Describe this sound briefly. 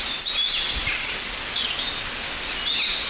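Several small birds chirping and twittering in quick short calls throughout, over a faint steady outdoor hiss.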